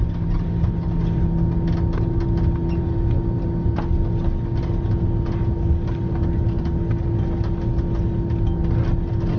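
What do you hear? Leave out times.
Cabin noise of an Airbus A340-300 taxiing, its CFM56 engines at idle.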